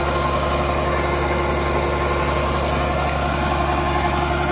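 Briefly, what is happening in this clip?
Kubota DC68G Harvesking combine harvester's diesel engine running steadily while it unloads threshed rice through its grain spout.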